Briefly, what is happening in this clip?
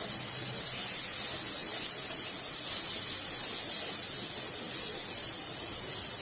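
Marinated chicken pieces sizzling as they fry in hot oil in a kadai.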